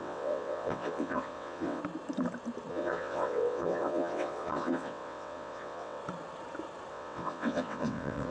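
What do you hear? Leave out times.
Swimmers moving and kicking in the water, heard from below the surface by an underwater camera.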